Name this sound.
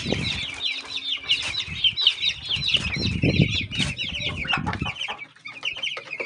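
chicks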